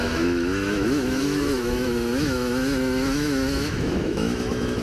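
Two-stroke KTM EXC enduro motorcycle engine running hard at a steady high note, with three quick upward throttle blips in the first half; about four seconds in the steady note breaks off and the engine sound turns rougher.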